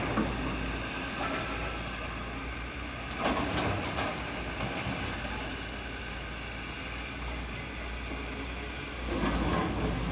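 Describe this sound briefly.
Outdoor traffic and machinery noise: a steady low rumble of heavy vehicles.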